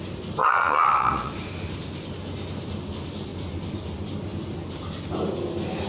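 A dog barks once, loudly, a little over half a second in, then gives a fainter, lower bark near the end.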